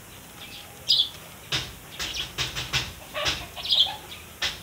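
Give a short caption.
Rural bird sounds.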